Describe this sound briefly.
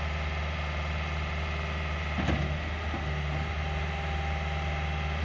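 2006 Bobcat T180 compact track loader's 2.4-litre four-cylinder turbo diesel running steadily as the machine drives and turns on its rubber tracks, with a few sharp knocks along the way.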